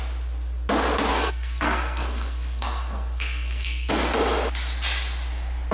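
Hands working on a plastic ride-on toy Jeep, with a handful of sharp taps and knocks on plastic and packaging: two pairs close together and a few single ones. A short scratchy rasp comes midway.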